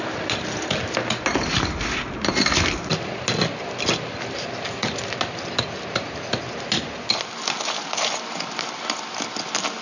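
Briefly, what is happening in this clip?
Steel hand pick striking and scraping broken concrete rubble and stones, an irregular run of sharp clinks and knocks with gritty scraping between them.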